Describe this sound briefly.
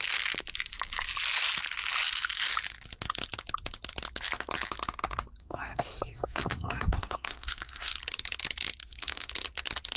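Clear plastic jar of small hard candies handled close to the microphone: the candies rattle and shift inside as the jar is tipped and turned, with fingernails on the plastic lid. The sound comes in irregular crisp bursts with short pauses.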